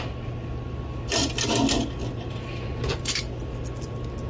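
Beads of a multi-strand beaded bracelet clicking and rattling against each other as it is picked up and handled, in a cluster of clicks about one and a half seconds in and a few more shortly after three seconds.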